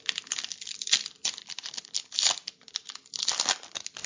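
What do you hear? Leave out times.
Foil wrapper of a Magic: The Gathering booster pack crinkling and tearing as it is peeled open by hand, in irregular runs of sharp crackle with short pauses.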